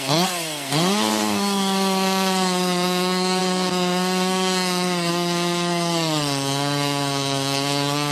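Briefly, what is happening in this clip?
Stock Husqvarna 272 two-stroke chainsaw at full throttle finishing a cut.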